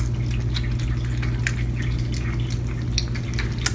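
Several kittens eating wet cat food from plates, with irregular soft wet clicks and smacks of chewing and lapping. A steady low hum runs underneath.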